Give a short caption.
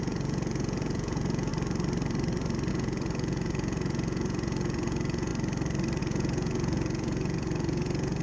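Mini bike's small engine running steadily under load as the bike climbs a hill.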